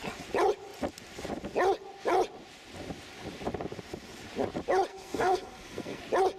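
Basset hound barking while it digs in sand: about seven short single barks at uneven intervals.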